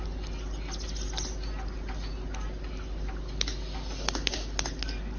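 Wood campfire crackling: sharp pops over a steady low hiss, coming more thickly in the second half.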